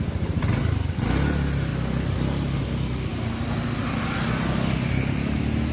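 A motorcycle engine running close by, a steady low rumble that gets a little fuller about one and a half seconds in.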